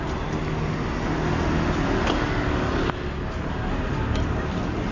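City road traffic: vehicles running past with engine rumble and tyre noise, loudest about two to three seconds in.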